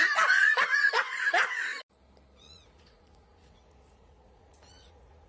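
A French bulldog's high-pitched whining and yowling, several cries falling in pitch, which cut off sharply about one and a half seconds in. After that comes a faint low hum with two brief, faint high chirps.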